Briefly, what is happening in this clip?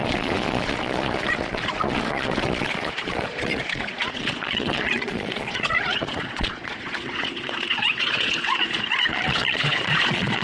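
Seawater sloshing and splashing against rocks and a stand-up paddleboard as it is worked along the rocky edge.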